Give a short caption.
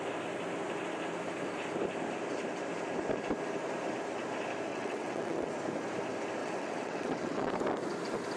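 Mississippi River ferry's engines droning steadily underway, a low multi-toned hum under a constant rush of noise.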